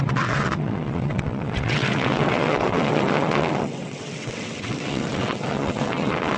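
Wind buffeting the microphone aboard a fast-moving motorboat, mixed with the rush of water spray along the hull. It eases somewhat about halfway through.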